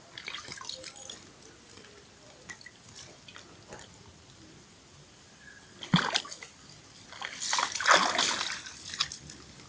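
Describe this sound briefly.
Water splashing and sloshing in a plastic paddling pool as a corgi moves about in it, with small drips and clicks, a sharp knock.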